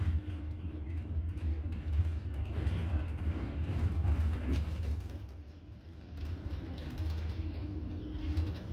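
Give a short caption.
Interior ride noise of an Iveco Urbanway city bus: a steady low drivetrain and road rumble with rattles and creaks from the cabin fittings.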